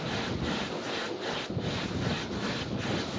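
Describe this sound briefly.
Tram running along the track.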